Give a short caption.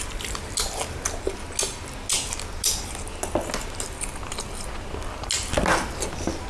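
A person chewing food close to the microphone while eating by hand, with many short, sharp mouth clicks at irregular intervals over a low steady hum.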